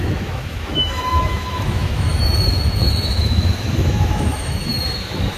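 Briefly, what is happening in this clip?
Busy street ambience: steady traffic noise from cars on the road alongside, with a few short horn-like tones and a couple of brief knocks.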